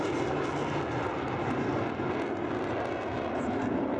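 Jet aircraft in flight: a steady rushing engine noise with no clear tone.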